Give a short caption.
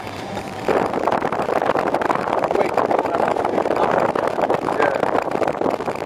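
A car being driven along a mountain road, heard from inside the cabin as a steady rush of road and wind noise.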